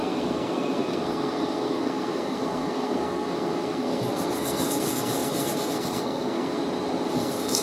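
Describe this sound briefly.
Steady fan whir from bench equipment.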